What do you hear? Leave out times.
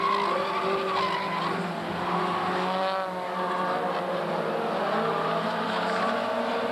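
Several saloon race cars' engines running hard together as the pack races through a bend, with tyres squealing in wavering tones now and then.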